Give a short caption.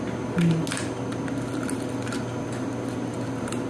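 Sparse light clicks and taps of eggshell and a metal spoon as a raw egg is broken open over a plastic bowl.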